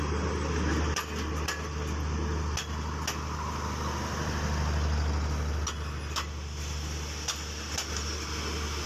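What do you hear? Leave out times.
Passenger coaches of a departing train rolling slowly past: a steady low rumble with wheels clicking over rail joints.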